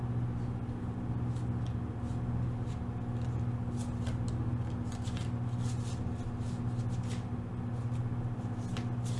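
Tarot cards being shuffled and handled: quick soft flicks and snaps in clusters, starting about one and a half seconds in, over a steady low hum.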